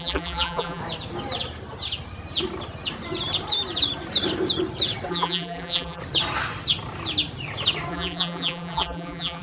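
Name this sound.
duckling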